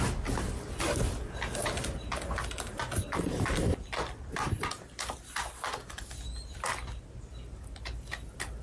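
Rhode Island Red and Australorp hens pecking at feed in a plastic dish: irregular quick taps of beak on feed and dish. The taps come thick in the first half and grow sparser later, with a few louder single knocks.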